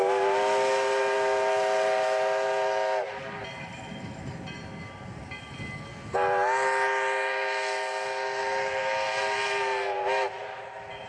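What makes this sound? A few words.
steam whistle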